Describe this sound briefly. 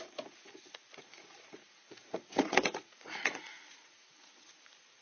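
Insects shrilling steadily in a high, even band.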